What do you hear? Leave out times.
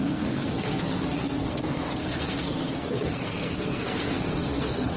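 A flock of Zwartbles ewes and lambs moving about and feeding at a trough on frosty grass: hooves shuffling and feeding noises, with a few sharp knocks and small birds chirping in the background.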